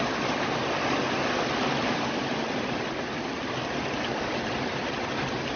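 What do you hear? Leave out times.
Light rain falling steadily on rice plants and leaves: an even, continuous hiss.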